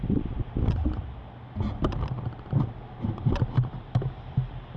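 Heavy vehicle engine running with a steady low hum, under irregular sharp knocks and clatters.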